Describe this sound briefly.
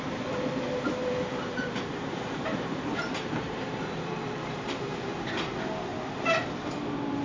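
JR Kyushu 813 series electric train running, heard inside the passenger car: hum from its Toshiba GTO inverter and traction motors, with tones that slowly fall in pitch, over wheel rumble and scattered clicks from the rails.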